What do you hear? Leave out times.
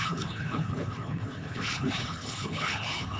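A cloth soaked in wet red clay slurry rubbed over the outside of a terracotta flower pot: faint, repeated rubbing strokes as the clay coat is spread on.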